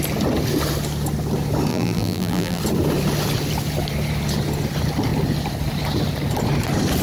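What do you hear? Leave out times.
Yamaha outboard motor running steadily at low speed, a constant low hum, with water splashing along the hull and wind buffeting the microphone.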